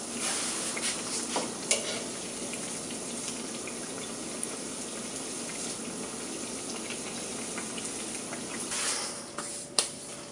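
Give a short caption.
Cider doughnuts deep-frying in hot oil, a steady sizzling and crackling, with a few sharp clicks of metal tongs.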